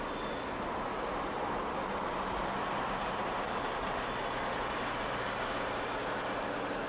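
Steady engine and road noise inside a moving 4x4 vehicle, rising slightly a couple of seconds in.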